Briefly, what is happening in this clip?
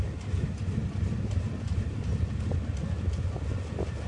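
Lifeboat engine running with a steady low rumble, wind buffeting the microphone with a few short knocks and gusts.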